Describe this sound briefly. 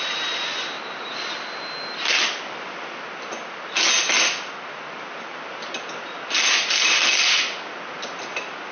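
Cordless power driver run in four short bursts, the third the longest, turning down the bolt of a flywheel puller seated on an outboard motor's flywheel.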